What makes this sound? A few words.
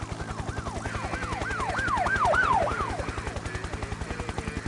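police siren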